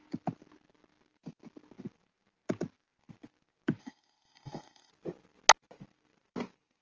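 Computer keyboard keys typed one at a time in short irregular clicks, with one sharper click about five and a half seconds in.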